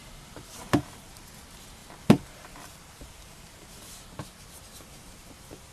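A roll of tape rolled and pressed over a freshly glued rubber footer on a plastic canoe hull to flatten it and push out the air bubbles: soft rubbing and handling with three knocks, the loudest about two seconds in.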